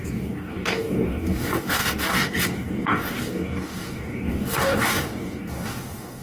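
Kitchen knife cutting crisp green lettuce on a bamboo cutting board: leaves rustling and crunching, with a few sharp knocks of the blade on the wood.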